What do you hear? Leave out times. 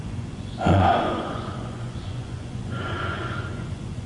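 A man breathing heavily, three audible breaths.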